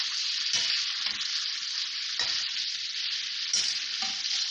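Chicken pieces and ginger-garlic paste sizzling in hot oil in a karahi, with a steady hiss, as a metal spatula stirs them and knocks against the pan three times.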